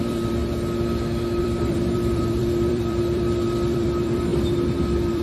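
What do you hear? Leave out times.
Hydraulic power unit of a heavy-duty scrap metal baler running with a steady hum.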